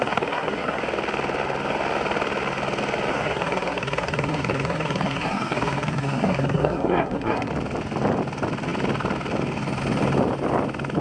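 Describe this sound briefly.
Airbus AS350-type single-engine helicopter coming in to land, its rotor and turbine running with a steady, loud noise.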